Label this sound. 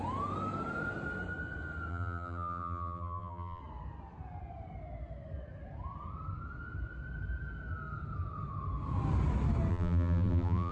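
siren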